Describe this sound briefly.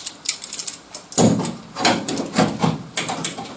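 Sheet-metal wheel-arch patch panel being handled and pressed against a pickup's body: irregular thumps, rubs and rattles of metal on metal.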